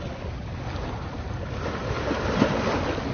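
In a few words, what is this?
waves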